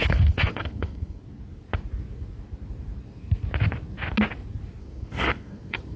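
Scattered short clicks and rustling knocks, not speech: a quick cluster at the start, then single ones and a small group spread out, over a faint low rumble.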